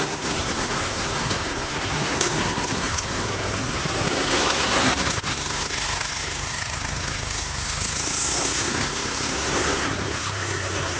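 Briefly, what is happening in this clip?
City street traffic at road level: motor scooters and cars running and passing close by over a steady engine hum.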